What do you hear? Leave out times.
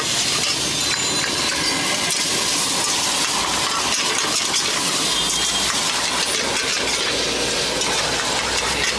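Noodles sizzling in a steel wok over a gas burner, with a metal spatula scraping and clicking against the pan as they are tossed. Steady street noise with engines running lies underneath, with a low hum that comes and goes.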